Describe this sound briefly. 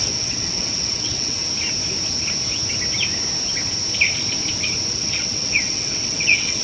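Steady, high-pitched drone of insects with scattered bird chirps.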